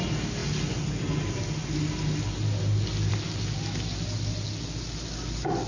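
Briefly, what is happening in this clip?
Butter sizzling as it melts on a hot non-stick griddle pan over a gas flame, pushed around with a metal fork.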